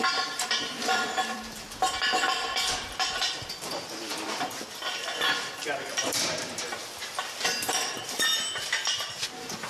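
Steel A-frame tow bar clanking and clinking as its tubes and coupling are worked onto a tank's tow points: irregular metal knocks, each with a short ring.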